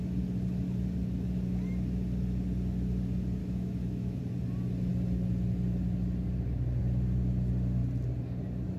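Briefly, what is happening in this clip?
Turboprop engine and propeller drone heard inside the airliner cabin: a loud, steady low hum with strong fixed tones.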